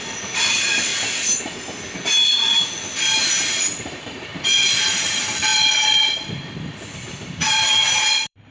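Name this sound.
train wheels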